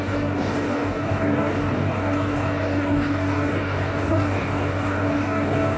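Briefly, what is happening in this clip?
Kartar combine harvester's diesel engine running steadily with a constant drone as the tracked machine drives slowly down loading ramps.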